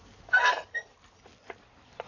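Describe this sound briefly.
Light taps and clicks of a wooden rolling pin rolling out paratha dough on a metal plate, over a steady low rumble.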